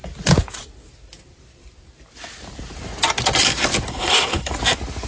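Fingers handling the plastic air-vent panel trim on a Toyota Prius dashboard: one sharp click about half a second in, then from about halfway through a couple of seconds of scratchy rubbing and small clicks.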